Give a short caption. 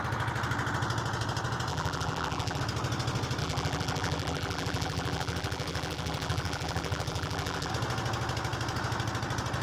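Engine of a river boat running steadily at a constant speed.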